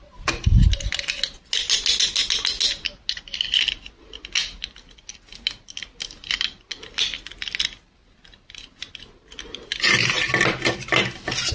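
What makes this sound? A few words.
plastic toys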